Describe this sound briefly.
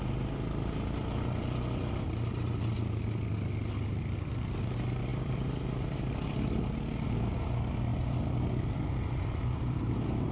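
Quad bike engine running steadily under way, heard from the rider's own machine as a constant low drone.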